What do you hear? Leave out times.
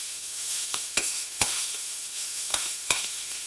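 Green beans frying in a hot pan, sizzling steadily while being stirred, with irregular sharp clicks of the utensil against the pan.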